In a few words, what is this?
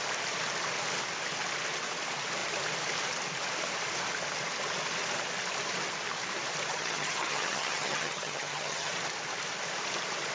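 stream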